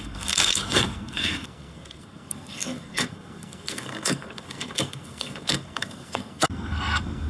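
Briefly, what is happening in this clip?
Hands poking, pressing and kneading fluffy slime, making a run of small crackles and sticky pops as air pockets in it burst.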